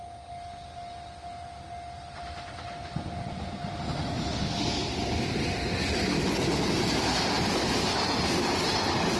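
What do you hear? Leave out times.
A freight train hauled by an EF210 electric locomotive approaches and passes close by, as a level crossing's warning bell rings with a steady tone.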